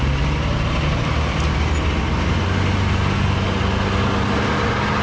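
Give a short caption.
Fire engine driving along a road, its engine running loudly and steadily. The sound begins abruptly a moment in.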